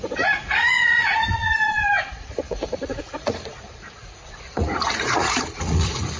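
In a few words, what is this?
rooster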